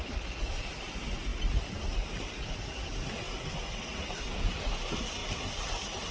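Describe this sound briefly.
Wind buffeting the microphone in uneven gusts of low rumble, over a steady rushing hiss.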